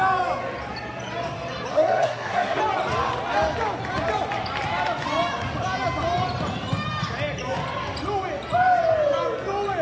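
Basketball game in a gym: the ball bouncing on the hardwood court, with many short squeaks of sneakers on the floor and voices of players and spectators throughout.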